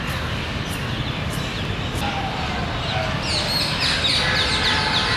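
Outdoor ambience with a bird calling: from about three and a half seconds in, a rapid run of short, high, falling chirps, several a second, over a steady background hiss.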